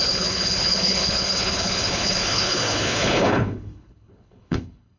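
Cordless drill running steadily with a high motor whine as it bores a wire hole up through the van's sheet-metal roof. It winds down and stops after about three and a half seconds, and a single sharp knock follows about a second later.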